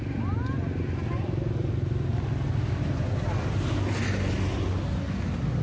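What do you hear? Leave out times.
Steady low rumble of a running motor.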